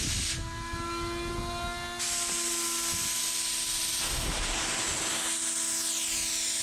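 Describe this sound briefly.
HVLP spray gun hissing steadily as it sprays a lacquer topcoat, with a steady whine underneath.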